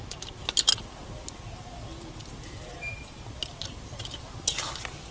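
Spatula stirring snails and soaked flattened rice in a metal pan: scattered light clicks and scrapes, with a louder clack about a second in, over a low steady rumble.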